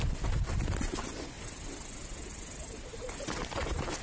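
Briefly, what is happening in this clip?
Footsteps on a dirt path strewn with dry straw, irregular, with scattered light crunches and clicks.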